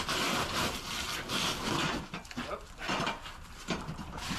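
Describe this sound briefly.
Irregular knocks, scrapes and rustling as heavy steel snow-plow parts and their packaging are handled.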